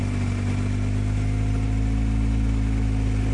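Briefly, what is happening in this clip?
Nissan GT-R R35's twin-turbo 3.8-litre V6 exhaust at a cold start: the engine catches with a short flare of revs and settles into a steady idle.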